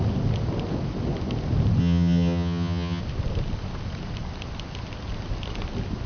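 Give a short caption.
Steady rain falling.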